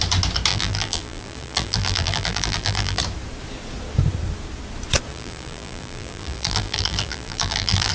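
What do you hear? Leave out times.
Typing on a computer keyboard.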